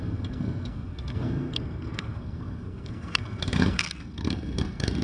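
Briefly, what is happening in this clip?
Yamaha Zuma 125 scooter's four-stroke single-cylinder engine running steadily at low speed, heard from the rider's seat, rising and falling gently with the throttle.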